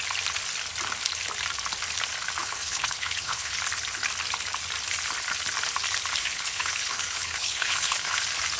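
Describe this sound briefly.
A whole silver barb shallow-frying in hot oil in a nonstick wok. There is a steady sizzle with constant fine crackling pops, as hot oil is ladled over the fish.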